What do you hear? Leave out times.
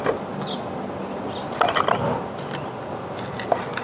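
A cat crunching dry kibble: faint, irregular sharp crunches.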